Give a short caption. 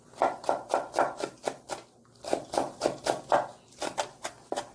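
Kitchen knife finely chopping green chili peppers on a wooden cutting board.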